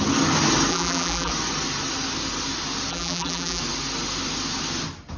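Cordless drill boring into glazed ceramic wall tile, a steady loud grinding run with a high whine, stopping about four and a half seconds in. It is run on plain rotary drilling, not hammer mode, while the bit cuts through the tile.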